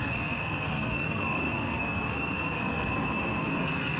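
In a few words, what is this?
ambient noise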